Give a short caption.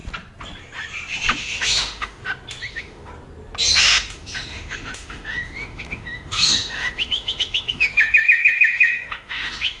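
Caged cucak kombo songbird singing at full volume in a long run of varied chirping phrases.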